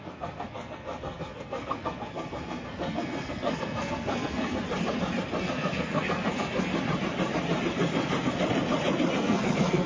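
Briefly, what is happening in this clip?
FS 740 2-8-0 steam locomotive working a train.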